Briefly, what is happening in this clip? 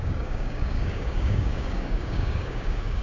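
A tractor engine running steadily, mixed with waves washing onto the shore and wind on the microphone.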